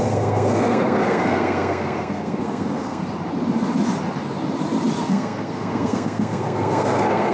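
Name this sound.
train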